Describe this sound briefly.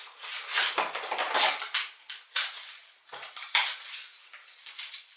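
Plastic reptile-terrarium accessories and their packaging being handled and unwrapped: an irregular run of crinkles, light clatters and sharp clicks.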